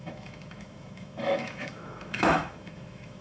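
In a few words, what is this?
screwdriver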